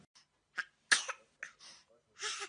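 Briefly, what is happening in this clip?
A cat meowing over and over while a hand pets its head.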